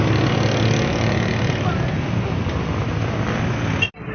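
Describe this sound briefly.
Busy market ambience.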